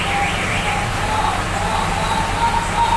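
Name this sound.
bird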